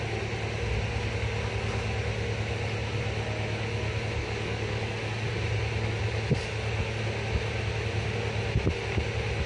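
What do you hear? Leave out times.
Steady low hum.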